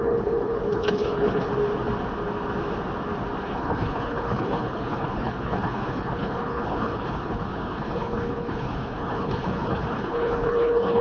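The Golden Gate Bridge humming in high wind: one steady, fairly high note, put down to the newly installed wind-reducing railings, heard from inside a car crossing the bridge over road and wind rush. The note fades in the middle and swells loud again near the end.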